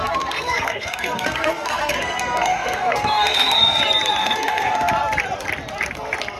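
Many voices shouting and cheering over one another as a football play runs, with a steady high whistle blast lasting about a second, some three and a half seconds in.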